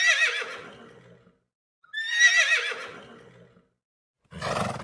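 Horse whinnying twice, each call a high, wavering neigh that trails off, about two seconds apart. A short rough burst follows near the end.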